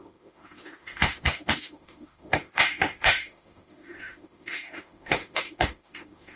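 Sharp plastic clicks and knocks from a small tripod phone-clamp mount being handled and adjusted, in three quick groups of three or four clicks, with soft rustling of leather gloves in between.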